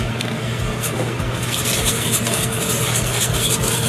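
Thick cream soup being stirred in a metal pot, with scraping and clicking against the pot from about one and a half seconds in, over a steady low hum.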